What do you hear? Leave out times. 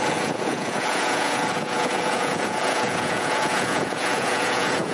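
Eurocopter EC135 air ambulance helicopter running and lifting off, its rotor and turbines loud and steady.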